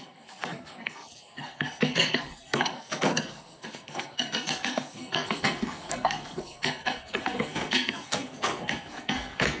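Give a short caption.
People eating noodles with chopsticks.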